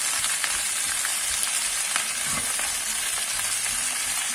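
Chopped green peppers sizzling in hot oil in a frying pan over high heat, a steady sizzle with small crackles, while a spatula stirs them through the pan.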